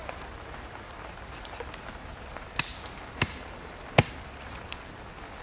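Small axe chopping into a stick of wood: three sharp knocks around the middle, a little under a second apart, the last one loudest.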